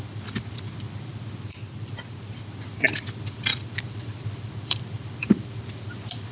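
Scattered faint clicks and ticks from hands handling a stripped microphone cable end and small tools on a silicone work mat, the sharpest a little under two seconds in, over a low steady hum.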